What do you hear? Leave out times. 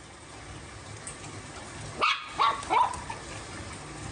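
Shih Tzu puppy barking in short high yaps.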